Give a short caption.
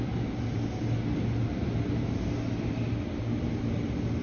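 Ex-JR 205 series KRL electric commuter train sounding its horn as it arrives.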